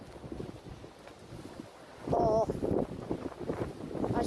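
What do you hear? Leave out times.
Wind rumbling on the microphone and footsteps while walking outdoors.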